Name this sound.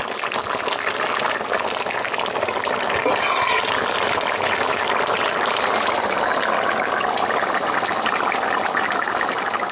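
boiling curry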